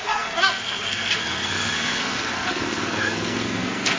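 Truck engine running steadily, with crowd voices and shouts in the first second and a high steady whistle-like tone lasting about a second and a half.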